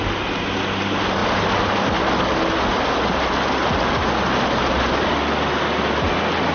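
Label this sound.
stream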